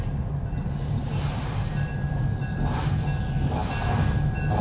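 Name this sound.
diesel locomotive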